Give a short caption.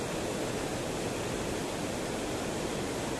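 Water pouring over a low concrete weir and rushing down the river below it, a steady, even rush of falling water.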